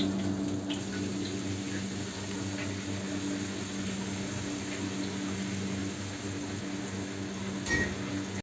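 Vegetables stir-frying in a steel wok: a steady sizzle over a constant low hum, with a sharp click about eight and a half seconds in.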